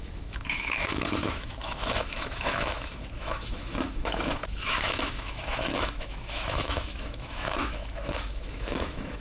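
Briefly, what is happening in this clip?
Soft, powdery freezer frost being bitten and chewed close to the mouth.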